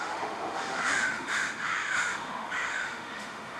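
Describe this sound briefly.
American crows cawing in repeated runs of caws.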